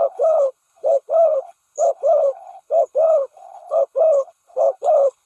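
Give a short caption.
Spotted dove cooing: runs of low, paired coos repeated over and over, broken by a few short pauses.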